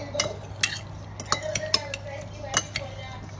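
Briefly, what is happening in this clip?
Two metal spoons tossing a dressed tomato and cherry salad in a glass bowl.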